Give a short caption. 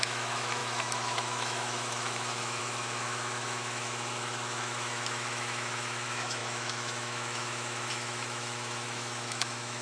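Amtrak Superliner passenger cars rolling away on the rails.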